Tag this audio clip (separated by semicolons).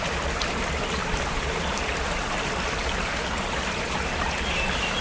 brook; creek; flowing; river; small; stream; water